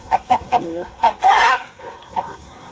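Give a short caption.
Chickens clucking in many short notes.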